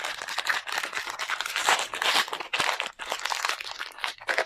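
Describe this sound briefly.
Crinkling and tearing of a small Lemona vitamin C stick packet being pulled open by hand, with dense, irregular crackles.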